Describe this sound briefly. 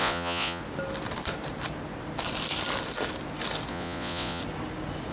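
Plastic cling film crinkling in irregular bursts as it is pulled out and stretched over a glass mixing bowl.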